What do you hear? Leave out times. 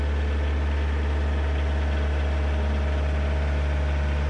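Kioti DK40se compact tractor's diesel engine running steadily while the tractor works its front-loader grapple.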